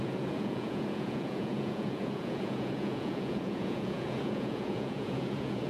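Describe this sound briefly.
C-130 Hercules' Allison T56 turboprop engines and propellers at takeoff power during the takeoff roll, heard from inside the cabin: a loud, steady drone with a low propeller hum under a dense rush.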